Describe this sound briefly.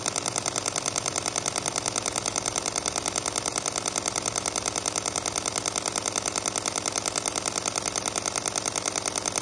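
Sony A7 IV mechanical shutter firing a long continuous high-speed burst: a rapid, even, unbroken stream of shutter clicks.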